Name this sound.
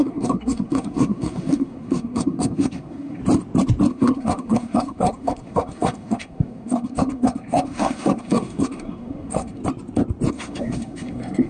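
scissors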